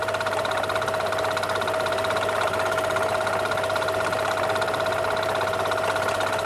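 Film projector running: a steady mechanical whir with a fast, even clatter and a held tone.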